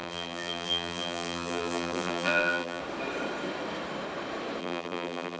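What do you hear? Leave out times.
Jerusalem Light Rail tram passing close by on street track.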